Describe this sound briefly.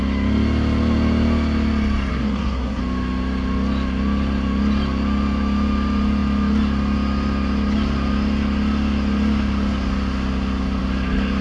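ATV engine running steadily at trail-riding speed.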